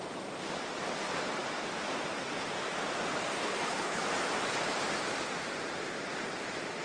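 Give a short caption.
Rough sea surf breaking among rocks and washing up a sandy shore.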